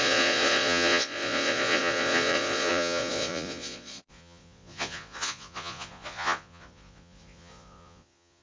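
Bench motor spinning a polishing wheel with brass hex stock held against it: a steady whir that cuts off abruptly about three and a half seconds in. After it come a few light clicks and taps of handling.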